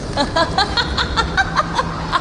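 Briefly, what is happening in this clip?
A woman laughing.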